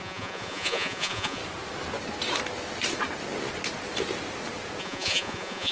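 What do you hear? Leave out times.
Light clicks and clinks of small steel hand tools being handled, a vernier caliper and a socket picked up and set against each other.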